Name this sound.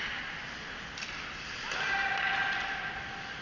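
ice skates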